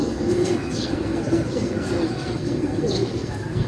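Doves cooing repeatedly in low, soft notes, with a few short high bird chirps.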